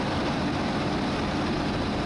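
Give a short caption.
John Deere 8320R tractor's six-cylinder diesel running steadily while the tractor drives over tilled ground, heard up close from low on the tractor's body.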